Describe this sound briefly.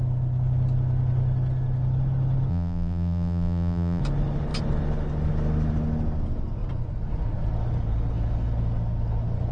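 Peterbilt 379 semi truck's diesel engine pulling up to highway speed.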